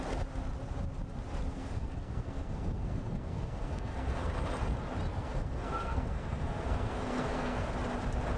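Snaefell Mountain Railway electric tramcar running uphill: a steady rumble of wheels on track with a low hum that drops out briefly about two and a half seconds in.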